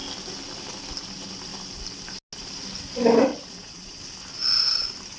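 Chicken curry broth with carrots and potatoes simmering in a wok: a steady low hiss of bubbling. A short pitched sound, the loudest moment, comes a little past the middle, and a brief high chirp about four and a half seconds in.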